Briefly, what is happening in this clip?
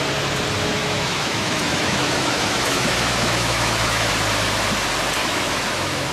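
Front-discharge concrete mixer truck pouring concrete down its chute into a footer trench.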